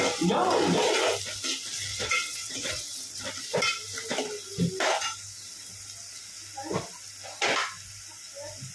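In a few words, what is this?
cooking pan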